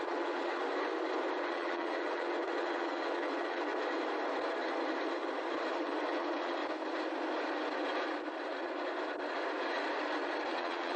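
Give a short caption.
A narrow-gauge diesel locomotive hauling a train of steel sugar-cane wagons past, the wagon wheels clattering over the rail joints in a run of quick clicks.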